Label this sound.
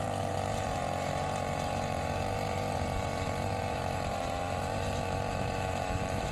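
brush cutter engine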